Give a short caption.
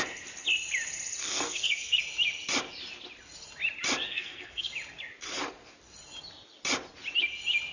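Small birds chirping.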